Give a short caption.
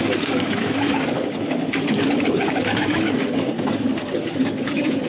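Many domestic pigeons cooing together in a loft, their low, overlapping coos running on steadily, with a few light clicks among them.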